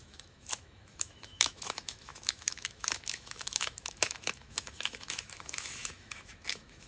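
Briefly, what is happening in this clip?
Thin plastic packaging crinkling and crackling as it is handled and peeled open by hand, pulling a small part out of its plastic sleeve.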